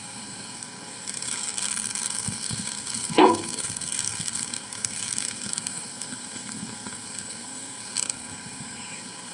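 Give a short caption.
Handling of a metal backpacking stove.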